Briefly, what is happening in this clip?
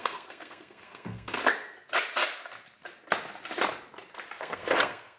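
Hard plastic toy blaster being handled: an irregular string of clicks, knocks and clatter as the magazine is worked out of a Nerf Retaliator and the blaster is set down.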